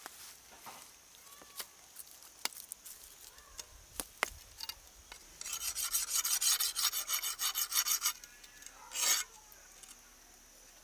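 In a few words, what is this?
knife scraping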